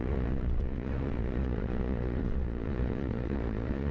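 Steady low rumble of tyre and engine noise inside a car driving along a highway.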